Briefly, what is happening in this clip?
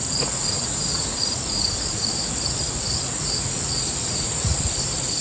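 Chorus of crickets and other singing insects: a steady high trill with a faster pulsing chirp just below it, both running on evenly, with a few faint ticks.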